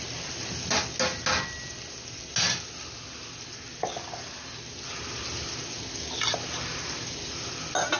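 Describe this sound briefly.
Meatballs sizzling steadily in a frying pan, with scattered sharp clinks and knocks of a metal ice cream scoop against a stainless-steel mixing bowl.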